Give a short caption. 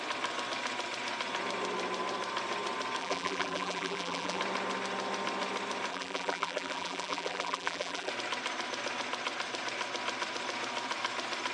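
Metal lathe running steadily, its chuck turning a pulley blank while the tool takes a light clean-up cut. A high whine wavers slightly in pitch over the motor and gear noise.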